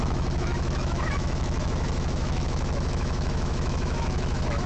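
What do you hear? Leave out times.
Boat's inboard engine, a red stationary diesel mounted in the cabin, running at a steady speed with a loud, even, fast chugging.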